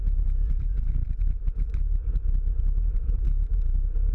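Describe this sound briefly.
Wind buffeting the microphone of a handlebar-mounted camera on a road bike riding at about 22 km/h, a steady low rumble, with fine rattling and tyre noise from the bars and wheels on the asphalt.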